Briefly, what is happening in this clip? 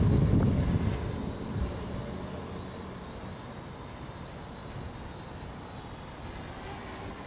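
Quadcopter's electric motors and propellers buzzing as it hovers and manoeuvres in strong wind.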